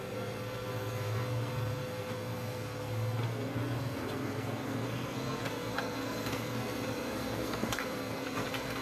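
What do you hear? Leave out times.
Brother MFC-L2740DW laser copier running a copy: its motors and fan hum steadily.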